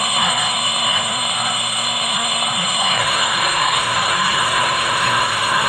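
Car starter motor spinning freely off a speed controller, drawing about 30 amps: a steady whir with a steady high whine over it.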